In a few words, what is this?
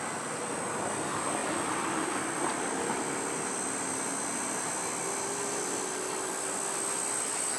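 RC helicopter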